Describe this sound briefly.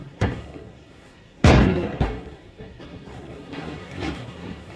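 Heavy clunks and bangs from the Boston Dynamics Atlas humanoid robot moving and jumping on metal scaffolding.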